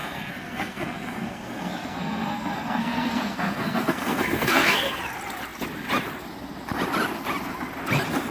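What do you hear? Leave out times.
Traxxas X-Maxx 8S electric RC monster trucks being driven hard.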